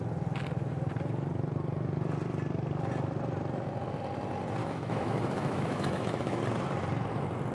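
An engine running steadily, getting a little louder about four and a half seconds in.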